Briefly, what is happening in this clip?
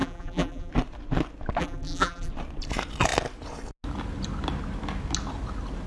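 Close-miked biting and chewing of frozen jelly: many sharp, wet crunches one after another.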